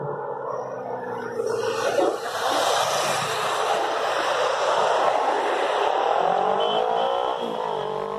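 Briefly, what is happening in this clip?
Sport motorcycle engines revving and accelerating past, the engine pitch rising and falling several times.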